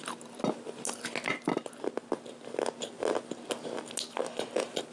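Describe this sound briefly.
Close-up crunching of broken baked-clay pot pieces bitten and chewed between the teeth.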